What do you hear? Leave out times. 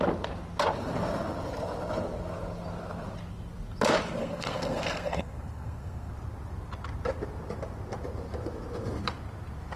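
Skateboard on concrete: wheels rolling and the board clacking against the ground.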